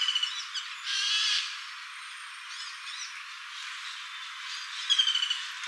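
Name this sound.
woodpecker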